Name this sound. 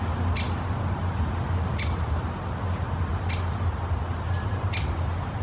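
woodpecker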